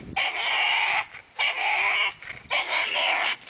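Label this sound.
dog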